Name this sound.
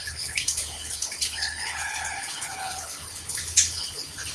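rooster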